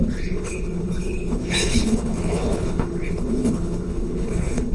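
Graphite pencil scratching on drawing paper in short, irregular strokes, over a steady low hum.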